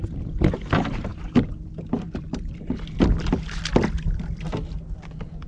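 A run of irregular splashes and knocks at the side of a fishing kayak as a trout is landed, loudest in the first four seconds and thinning out near the end. A steady low hum and wind on the microphone run underneath.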